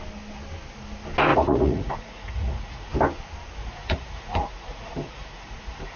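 Clicks and knocks of a screwdriver and the plastic hot glue gun housing being handled as its screws are taken out, with a louder clatter about a second in.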